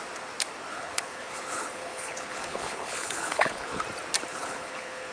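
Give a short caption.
Shallow stream water running steadily.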